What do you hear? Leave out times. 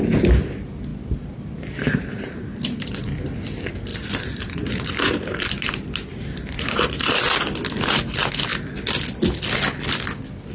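Thin clear plastic sleeves crinkling and tearing as makeup brushes are unwrapped by gloved hands, in several separate bursts with pauses between.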